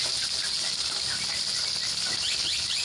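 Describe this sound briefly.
Whole fish frying in oil in a wok, sizzling steadily.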